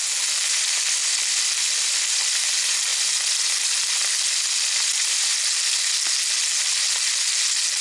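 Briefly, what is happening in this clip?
Two beef steaks sizzling in hot oil in a Trangia Storm Cooker frying pan heated by an alcohol burner: a steady, dense frying hiss.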